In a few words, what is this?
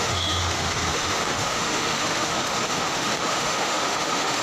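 rain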